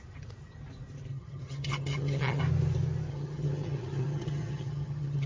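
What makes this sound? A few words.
vehicle engine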